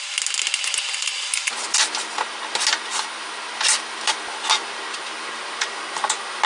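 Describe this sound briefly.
Wooden spatula scraping and knocking against a glass mixing bowl as a mashed mixture is scooped out into a baking dish, making irregular clicks and clinks.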